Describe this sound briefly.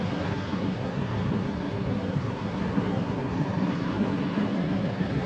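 Steady city street traffic.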